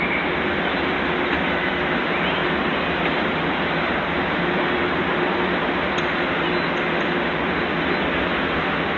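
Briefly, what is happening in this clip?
Steady outdoor background noise, an even hiss and hum with no distinct source.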